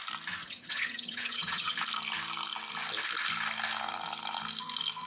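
A thin stream of water pouring steadily into a stainless steel pressure cooker, splashing onto a layer of raw peanuts as the pot fills.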